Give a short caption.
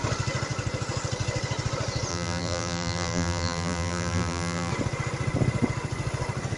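Motorcycle engine running steadily as the bike rides along a dirt track.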